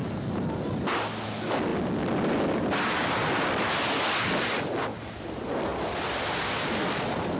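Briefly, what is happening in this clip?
Freefall wind rushing over the camera's microphone during a skydive, a loud, even roar of air.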